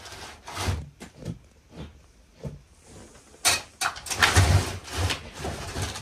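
Scattered wooden knocks, creaks and rustles in a small room, with a louder cluster of clattering about three and a half to four and a half seconds in.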